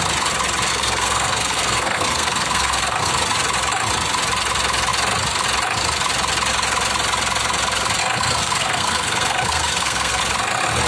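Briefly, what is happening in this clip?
Perkins diesel engine in a Chevrolet C10 idling with a steady diesel knock.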